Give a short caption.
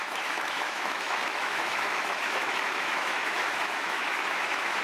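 Large audience applauding.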